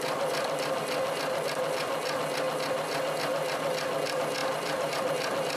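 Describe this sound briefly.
Domestic sewing machine running steadily during free-motion quilting, the needle stitching at an even, rapid rate over a constant motor hum.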